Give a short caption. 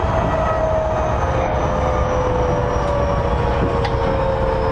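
Tokyo Metro 10000 series train running between stations, heard from inside a car: a steady rumble of wheels on rail with a motor and gear whine whose pitch slowly falls as the train loses speed.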